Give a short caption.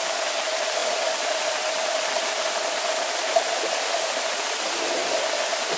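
Steady rushing noise of a swimming pool during training, with a constant mid-pitched hum and a few faint knocks.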